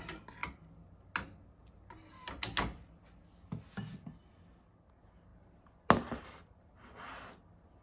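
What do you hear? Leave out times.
A wooden spatula scraping stir-fried egg and bamboo shoots off a non-stick frying pan into a ceramic bowl, with clusters of short scrapes and knocks against the pan and bowl rims.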